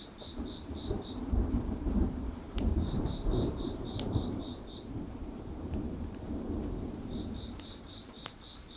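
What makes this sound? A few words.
thunderstorm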